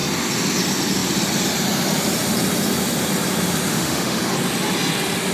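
A column of police motorcycles riding past, their engines making a steady, dense rumble that grows louder about half a second in as the bikes come close.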